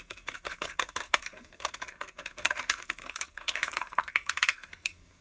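Teeth biting and scraping at the top of an aluminium drink can, a rapid, uneven run of clicks and crunches that stops about five seconds in, followed by a soft fizz as the can is pierced.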